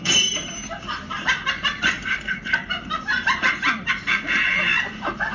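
A person laughing hard: a long run of short, quick bursts of laughter, about three a second, starting abruptly a moment in.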